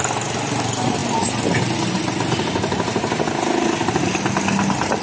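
Street traffic dominated by motorcycle-sidecar tricycle engines running and passing close by, with a rapid pulsing engine note growing clearer near the end.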